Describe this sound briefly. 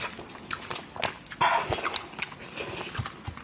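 Close-miked wet eating sounds of someone chewing and slurping sheep's head meat, with lip smacks and clicks.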